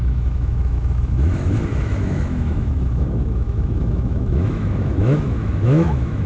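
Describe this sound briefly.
Snowmobile engine running steadily.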